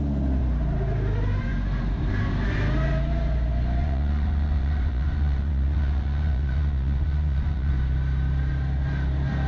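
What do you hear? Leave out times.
Engine of the MiniStip slalom car, heard from on board, running at low, steady revs while the car rolls along slowly.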